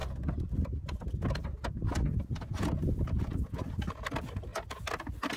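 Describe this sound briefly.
Thick 4-gauge battery cable being worked down through a truck's engine compartment, rubbing and knocking against the plastic fuse box and hoses in many irregular sharp clicks and taps.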